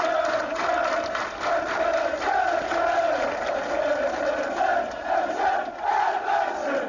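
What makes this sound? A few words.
crowd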